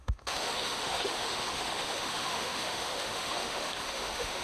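Shallow stream running over rocks: a steady rush of water that starts abruptly about half a second in, just after a single brief knock.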